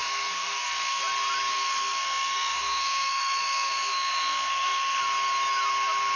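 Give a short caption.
Mini CNC router milling MDF with a 1 mm roughing end mill: a steady high spindle whine, with motor tones that slowly rise and fall in pitch in repeating arcs as the cutter traces a circle.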